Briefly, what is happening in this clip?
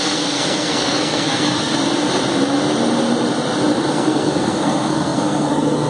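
Steady running din of plastic drum factory machinery, with a low hum.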